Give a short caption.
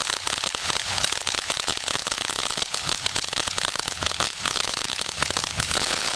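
Ground-fountain fireworks spraying sparks.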